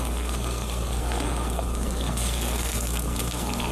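Sausage chunks in a beer, honey and pepper-jelly sauce sizzling and bubbling faintly in a hot skillet, over a low steady hum.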